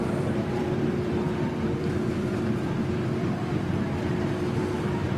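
Steady low droning hum with a faint held tone: the background hum of an airport terminal's interior.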